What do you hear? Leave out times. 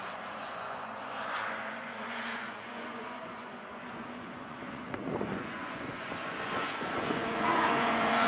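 Racing cars' engines on a circuit, passing one after another. Each grows louder to a peak and drops in pitch as it goes by.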